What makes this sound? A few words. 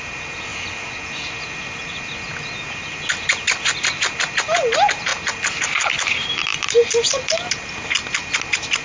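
mouth clicks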